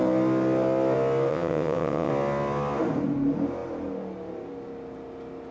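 Ford NASCAR V8 racing engine on an engine dyno making a full-throttle power pull, revs climbing past 8,000 rpm. About two and a half seconds in it comes off the throttle and the revs fall away to a quieter, steady idle.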